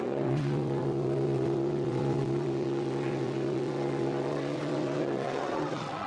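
A rat rod truck's engine held at high, steady revs during a burnout, its rear tyres spinning and smoking. Near the end the revs fall away.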